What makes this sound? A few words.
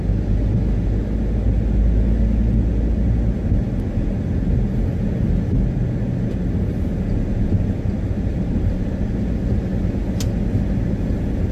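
car interior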